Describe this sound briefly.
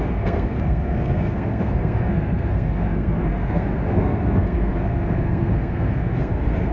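Sealdah Duronto Express passenger coach running at speed, heard from inside: the steady running noise of wheels on rails.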